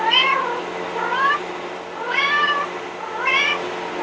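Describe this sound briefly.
Recorded kitten meows played through a phone speaker.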